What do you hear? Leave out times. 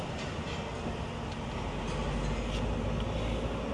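Car driving slowly in city traffic, heard from inside the cabin: a steady low rumble of engine and road noise.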